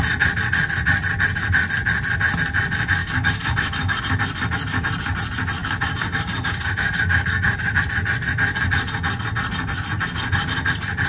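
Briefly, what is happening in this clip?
Wicked Edge diamond stones scraping along a steel knife edge in quick alternating strokes, making a steady rasp.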